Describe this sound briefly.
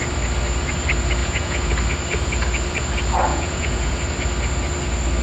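Insect chorus in a steady, high-pitched drone.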